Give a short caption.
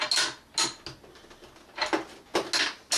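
A flat wrench clicking and clacking against the tilt-joint nut of a steel monitor arm: about six sharp metal knocks with pauses between. The nut is being tightened to stiffen a tilt that was too loose.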